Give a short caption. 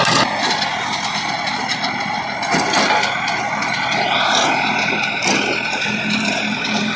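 VST compact diesel tractor running under load with a rear rotavator tilling dry, clumpy soil.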